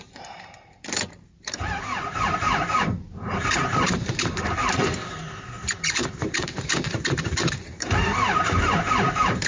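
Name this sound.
engine cranking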